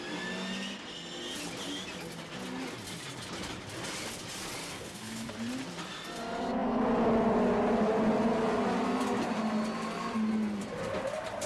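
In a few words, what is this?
race car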